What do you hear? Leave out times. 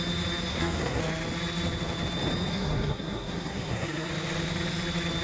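Electric motors and propellers of a multirotor drone whirring, heard from its onboard camera, with a steady high whine over lower tones that waver and shift in pitch as the throttle changes. Rough wind noise runs under it.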